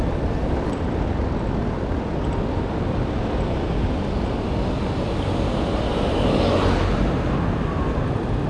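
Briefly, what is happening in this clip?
Riding noise from a bicycle rolling over paving stones: a steady low rumble of wind on the microphone and tyres on the pavers, with city street noise.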